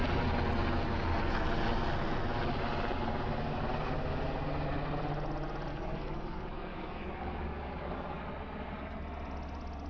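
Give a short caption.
Helicopter flying overhead.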